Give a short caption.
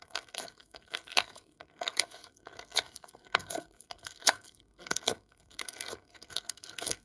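Thin clear plastic tray crackling and snapping under the fingers as it is pressed to push slime out of its cups, in quick irregular bursts of crinkles and clicks.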